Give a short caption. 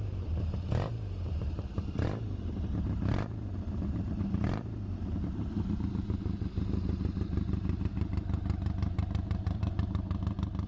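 Triumph parallel-twin engine of a 1964 Triton cafe racer running just after a one-kick cold start, chokes on, through open-chamber Dunstall reverse-megaphone mufflers. It settles to an uneven fast idle.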